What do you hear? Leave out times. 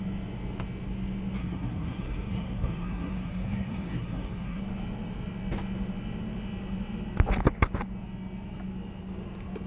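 A machine hums steadily under scattered clicks and knocks of refrigeration equipment and hoses being handled.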